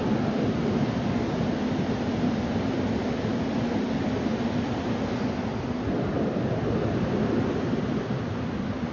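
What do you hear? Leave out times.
The Rhine Falls, a large waterfall.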